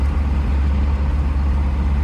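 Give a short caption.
Land Rover Defender driving on the highway: a steady low engine and road rumble.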